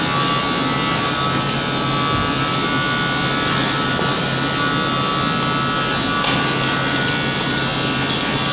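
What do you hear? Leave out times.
Small handheld electric hair trimmer running steadily with a faint, even buzz.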